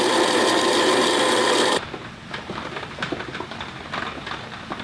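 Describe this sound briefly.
Whole coffee beans clattering as they are poured out.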